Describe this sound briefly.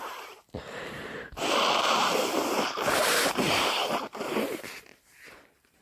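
Wet, congested nose blowing from a person with a head cold.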